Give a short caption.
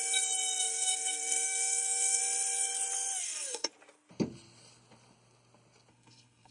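Small electric drill running with a steady whine as it bores a hole through a model's hull.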